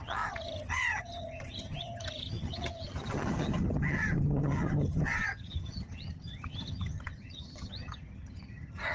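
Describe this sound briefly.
A flock of house crows cawing: many short harsh calls, several birds answering one another.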